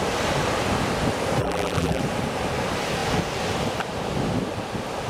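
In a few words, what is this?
surf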